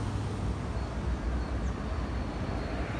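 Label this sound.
ambient noise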